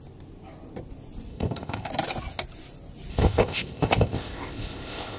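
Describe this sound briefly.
A handful of sharp clicks and knocks of a metal hasp being handled and fitted against a wooden panel.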